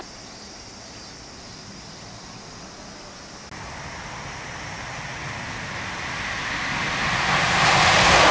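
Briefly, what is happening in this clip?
Electric train approaching, running close past and receding, with a steady high ringing tone over the rolling noise at its loudest.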